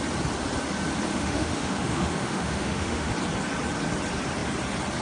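Automatic carpet washing machine running steadily: an even mechanical hiss with a faint held whine, unchanging throughout.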